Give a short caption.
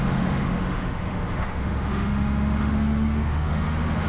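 Kenworth K200 cabover truck's Cummins diesel engine pulling along the road, with tyre and road noise.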